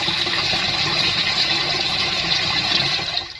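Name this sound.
water filling tank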